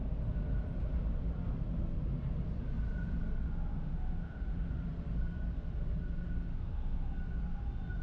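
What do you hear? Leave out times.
Toronto subway car interior: the train's steady low hum and rumble.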